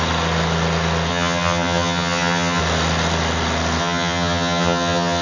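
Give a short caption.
Oliver row-crop tractor engine working under load as it pulls a weighted sled.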